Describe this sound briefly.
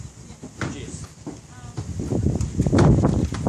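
A soccer ball being kicked and bouncing on a wooden deck, with hollow knocks and scuffing footsteps on the boards.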